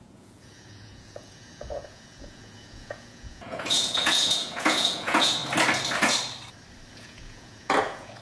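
Ice cubes clattering into a glass for a couple of seconds from about three and a half seconds in, then the glass set down on the countertop with one sharp knock near the end.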